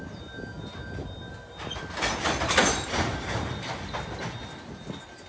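Coal hopper wagons of a loaded coal train rolling past, steel wheels rumbling on the rails, with a louder stretch of clanking and clattering between about one and a half and three and a half seconds in.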